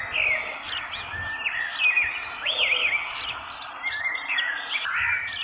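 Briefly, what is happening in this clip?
Birds chirping and calling in many short rising and falling whistles over a steady outdoor background hiss.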